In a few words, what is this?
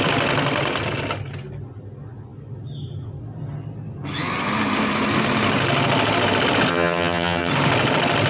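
sewing machine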